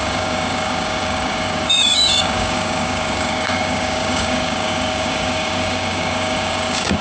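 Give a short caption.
Blood glucose meter.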